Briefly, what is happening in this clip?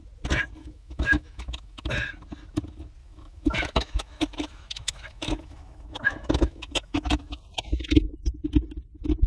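Hands handling heavy battery cables and small metal hardware on a 12-volt wiring board: scattered clicks, taps and light metallic clinks, with a few louder knocks.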